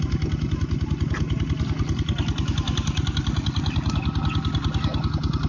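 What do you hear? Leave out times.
A small engine running steadily at a fast, even beat.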